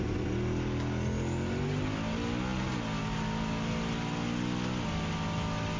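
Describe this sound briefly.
LS V8 in a turbocharged drag Mustang under hard acceleration, heard from inside the cabin.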